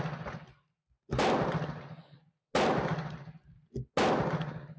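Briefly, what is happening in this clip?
Gunshots at a shooting range.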